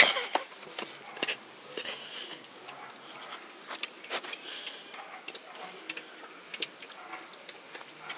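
Beagle puppy moving about on gravel and paving stones: a brief loud crunching rustle at the start, then scattered faint clicks and taps.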